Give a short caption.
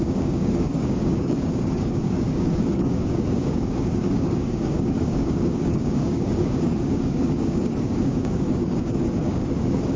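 Waterfall and river rapids rushing: a steady, even, mostly low-pitched noise that does not change in level.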